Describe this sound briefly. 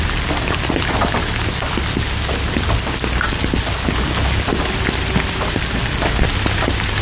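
Steady rainfall with many separate drop impacts ticking through an even hiss.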